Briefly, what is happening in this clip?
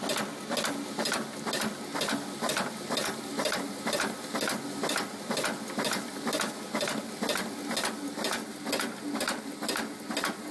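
AMS ATS-12 tabbing machine running, feeding mail pieces through one after another.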